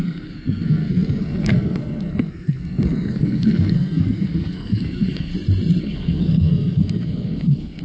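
Muffled underwater sound picked up by a camera below the surface: an uneven low rumble and thumping of moving water, with a few sharp clicks.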